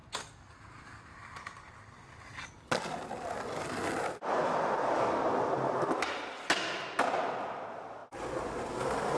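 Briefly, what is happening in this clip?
Skateboard wheels rolling on concrete, broken by sharp clacks of the board popping and landing. The sound changes abruptly several times where one clip cuts to the next.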